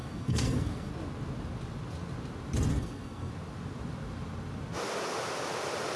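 Low rumble of a descending funicular cable car with two sharp knocks, about half a second in and a few seconds later. Near the end it cuts to the steady rush of river rapids.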